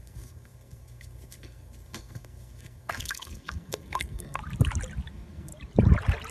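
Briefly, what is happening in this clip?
Shallow water splashing and sloshing around a small pet wading through it on a leash, irregular and getting louder.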